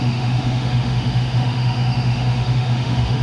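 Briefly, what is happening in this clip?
A steady low mechanical hum that holds unchanged throughout, with faint steady higher tones over it.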